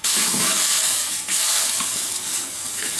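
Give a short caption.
Homemade birch-twig brush sweeping wood shavings over a concrete floor in a series of swishing strokes.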